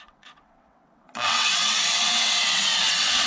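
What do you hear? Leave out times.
A few faint handling clicks.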